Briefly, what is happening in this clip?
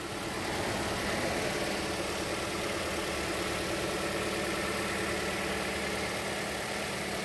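2019 Toyota Corolla LE's four-cylinder engine idling steadily with the hood open.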